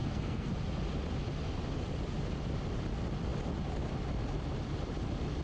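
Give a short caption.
KTM 790 Duke's parallel-twin engine running at a steady cruise, its low hum mixed with wind rush over the microphone.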